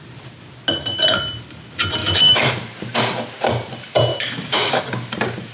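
Metal clinks and knocks of a clawfoot tub's metal drain-and-overflow pipe being handled and fitted into place, an irregular series starting about half a second in, some ringing briefly.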